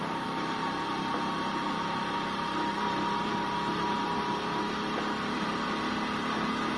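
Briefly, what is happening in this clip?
Small scooter engine running steadily while riding, with wind and road noise.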